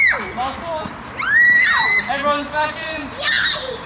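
Children shouting and shrieking: several high calls that rise and fall in pitch, a loud one right at the start and another about one and a half seconds in, with shorter shouts after.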